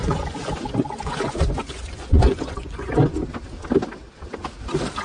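Water dribbling and pattering from a just-disconnected water-heater supply hose into a plastic bucket, with light handling knocks and one sharp knock a little over two seconds in.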